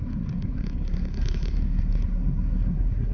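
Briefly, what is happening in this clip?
Car interior noise while driving.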